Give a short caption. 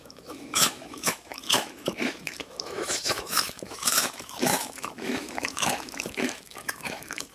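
Close-miked mouth sounds of someone crunching and chewing Hot Cheetos: many sharp, irregular crunches, one after another, with chewing between them.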